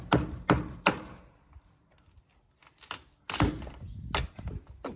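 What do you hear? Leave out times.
A hammer driving a wood chisel into wood.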